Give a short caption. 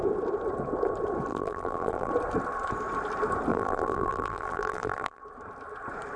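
Underwater noise picked up by a submerged camera: a steady rushing hiss with a constant high hum running through it and scattered sharp clicks.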